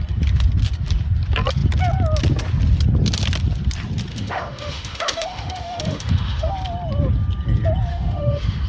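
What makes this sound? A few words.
beagle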